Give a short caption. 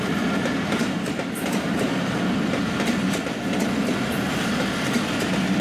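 Intercity passenger coaches rolling past close by: a steady, loud rumble of steel wheels on the rails, with the clickety-clack of the rail joints and a few sharp clicks.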